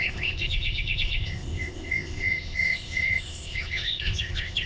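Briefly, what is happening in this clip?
Songbirds singing, with rapid trills and repeated chirps, over the on-and-off hum of flying insects buzzing close by.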